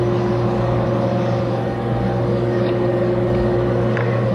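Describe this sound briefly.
Steady electrical hum with a few faint clicks. No planer noise is heard.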